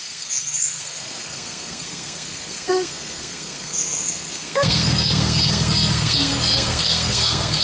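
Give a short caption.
Outdoor natural sounds.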